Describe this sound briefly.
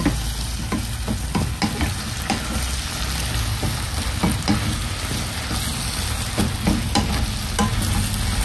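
Chicken, potato and bell pepper sizzling steadily in a pan while a wooden spatula stirs them.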